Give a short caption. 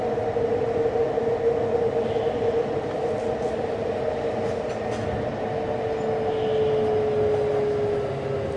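Kintetsu 3220 series electric train running on the subway, heard inside motor car Mo 3821: traction motor and Hitachi IGBT VVVF inverter sound as a steady tone over wheel and track noise.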